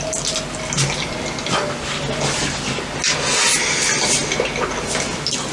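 Mouth sounds of eating creamy pasta: wet chewing and slurping, with a few short sharp clicks, the sharpest about three and three and a half seconds in.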